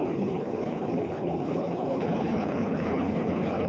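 Steady outdoor background rumble and hiss with no distinct events, getting a little brighter about two seconds in.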